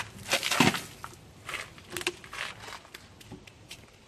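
A thin plastic water bottle, just slashed through by a knife, hits the ground with a sudden crack, then its plastic crackles and crinkles in a run of bursts, loudest about a second in, dying away to scattered clicks.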